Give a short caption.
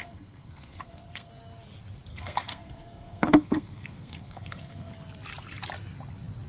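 Hands groping through shallow muddy water and mud, with irregular splashes and wet squelches.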